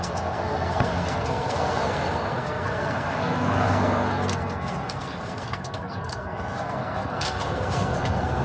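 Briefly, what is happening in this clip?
City street noise: a steady hum of traffic with a few faint clicks.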